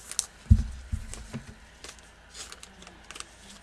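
Gloved hands handling trading cards and a cellophane pack wrapper: a few soft taps, the loudest about a second in, with faint crinkling and rustling.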